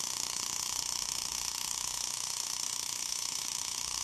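Small bare full-range speaker driver driven hard on a bass test signal at large cone excursion, giving a steady fast fluttering rattle and hiss rather than a deep tone.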